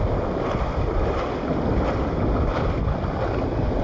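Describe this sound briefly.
Wind buffeting the microphone in gusts over the swish and slosh of knee-deep floodwater being waded through.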